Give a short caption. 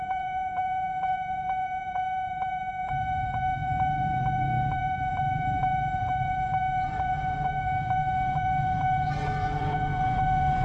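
Cars and motorcycles passing on the road.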